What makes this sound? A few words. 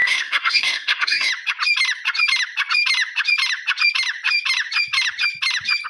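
francolin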